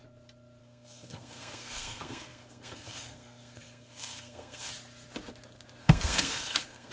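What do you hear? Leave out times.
Newspaper and cardboard worm-bin covers being handled: paper rustling and scraping.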